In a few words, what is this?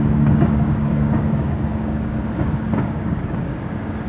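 fireworks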